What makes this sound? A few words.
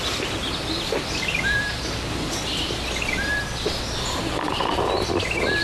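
bird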